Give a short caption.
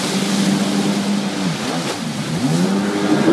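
Kawasaki stand-up jet ski engine running at steady high revs over the hiss of spray.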